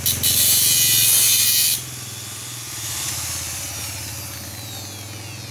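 Electric angle grinder cutting through a steel bar for about two seconds, a harsh high grinding noise over the motor hum. Then the disc comes off the metal and the grinder winds down, its whine falling in pitch near the end.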